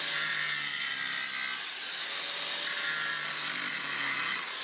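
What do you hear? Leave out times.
Angle grinder cutting through an old clay drain pipe: a steady motor whine over the rasp of the disc in the fired clay.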